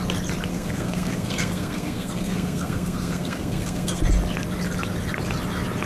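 Cat grooming its paw close to the microphone: faint, irregular wet licking and nibbling clicks. A single low thump about four seconds in.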